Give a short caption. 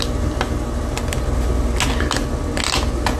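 Light clicks and taps of hard plastic model-kit parts being handled and pressed together as a small part is fitted into a plastic car body shell.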